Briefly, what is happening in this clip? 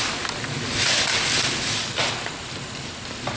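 Footsteps crunching and scuffing on dry fallen leaves as a disc golfer steps through a throw, in two short bursts.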